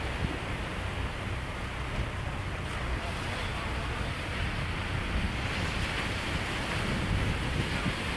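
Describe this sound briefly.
Surf breaking and washing up the beach, with wind buffeting the microphone.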